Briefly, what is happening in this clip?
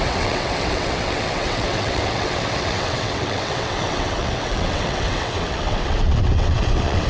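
Steady rush of water spilling over a reservoir dam running high.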